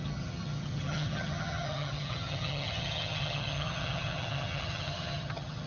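Light clicks and taps as a baby monkey reaches into and grips a clear plastic snack jar, over a steady low hum. A faint animal call sounds in the background about one and a half seconds in.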